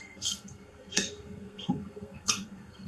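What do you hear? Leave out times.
Close-miked chewing of a mouthful of rice and curry.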